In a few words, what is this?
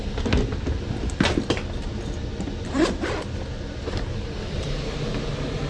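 impact driver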